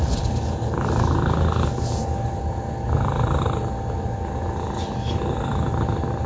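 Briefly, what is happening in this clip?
Domestic tabby cat purring steadily close to the microphone, the low purr swelling and easing with each breath in and out.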